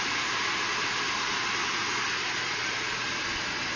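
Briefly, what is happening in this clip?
Hand-held hair dryer running steadily on one setting, a constant airy rush with a faint motor hum beneath it.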